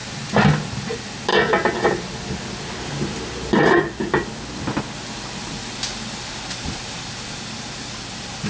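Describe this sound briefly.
Bacon and onion frying in a pan with a steady faint sizzle, broken by metal pot-and-lid clattering against the gas hob grate.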